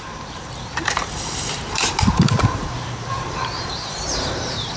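A few sharp clicks, about a second and two seconds in, the second followed by several dull knocks, like gear being handled; faint high bird chirps near the end.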